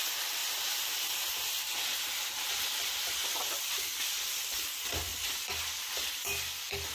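Ground pork, garlic and rehydrated dried lily flowers sizzling in hot oil in a skillet with a steady hiss, stirred with a wooden spatula. In the second half the spatula knocks against the pan about four times.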